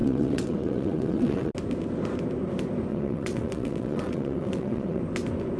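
Charcoal forge fire burning with a steady low rush, with sharp crackles and clinks as a metal shovel stirs and scrapes through the coals.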